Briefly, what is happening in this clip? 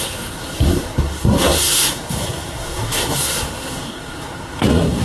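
Light sheet-metal chip shield, made from old metal shelving, knocking and rattling as it is lifted in and set down in a lathe's chip tray.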